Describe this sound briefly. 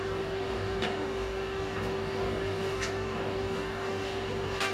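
Plastic bidet toilet seat clicking and knocking as it is handled and fitted onto a ceramic toilet bowl, in several short bursts of clicks, over a steady low hum.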